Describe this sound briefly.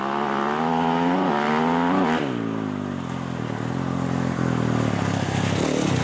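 Exhaust of a 2020 Husqvarna FE 450's single-cylinder four-stroke engine, fitted with an Akrapovic exhaust, accelerating hard over and over. The pitch climbs, drops back and climbs again in steps, as at gear changes, with brief lulls where the throttle is closed.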